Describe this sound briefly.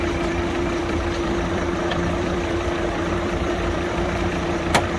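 Heavy diesel truck engine idling steadily as a wrecked hatchback is winched up a tilt-tray tow truck's tray.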